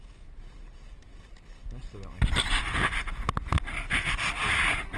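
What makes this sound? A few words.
hand saw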